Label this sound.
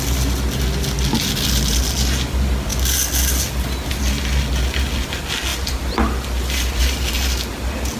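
straight razor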